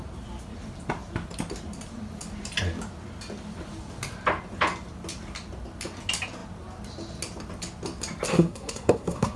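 Toy poodles' claws clicking on a hard hallway floor as they walk: faint, irregular light ticks that come more often near the end.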